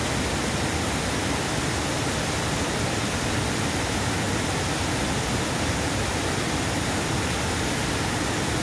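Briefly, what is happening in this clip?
Water falling over the crest of a low weir and splashing into white foam below: a loud, steady, even rush with no breaks or changes.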